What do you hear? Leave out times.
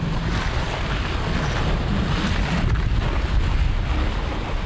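Steady loud rush of wind on the microphone and vehicle road noise from a moving tow, with the scrape of a rider in leathers and jeans sliding along asphalt on a rope.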